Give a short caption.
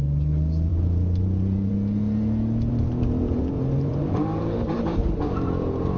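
Supercharged 3.0 V6 of an Alfa Romeo 156, heard from inside the cabin, accelerating hard with the revs climbing steadily.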